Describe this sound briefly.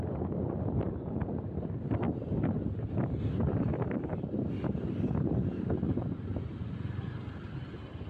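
Wind buffeting the microphone on a moving motorcycle, over the bike's engine and road noise.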